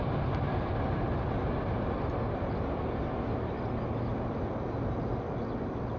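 Boeing 777's twin jet engines at takeoff thrust during the takeoff roll: a steady, deep rumble with a broad hiss on top, slowly fading as the airliner accelerates away.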